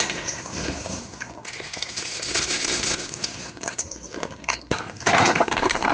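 Mixed nuts and pretzels rattling and scraping in a stainless steel bowl as they are stirred with a wooden spoon. About four and a half seconds in, a louder clatter as the mix is poured out onto a paper-lined tray.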